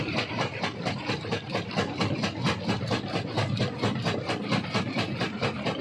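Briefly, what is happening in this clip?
Stone crusher running with rock being crushed.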